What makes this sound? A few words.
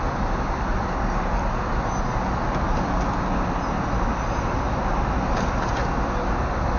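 background noise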